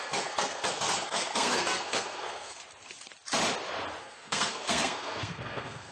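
Close small-arms gunfire: many rifle shots in quick succession for about three seconds, then a few single loud shots about three and four seconds in, dying away near the end.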